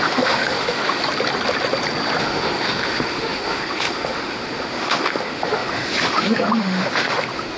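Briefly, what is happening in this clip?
Shallow stream trickling and gurgling over stones.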